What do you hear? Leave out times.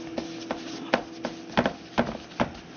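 Hands rubbing, patting and pressing floured pizza dough on a metal baking tray.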